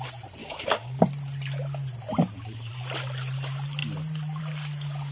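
Muddy swamp water splashing and trickling as hands dig and pull through the mud, with a few sharper sloshes, over a steady low hum.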